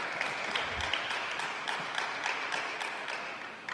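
Spectators applauding just after a point is won, the clapping dying away steadily over a few seconds.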